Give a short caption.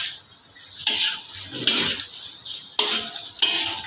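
A metal spatula scraping and clanking against a wok as vegetables are stir-fried, over a steady sizzle of frying.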